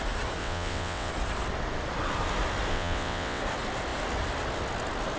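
Steady outdoor noise of wind rumbling on the microphone over the wash of the surf, with no clear single event standing out.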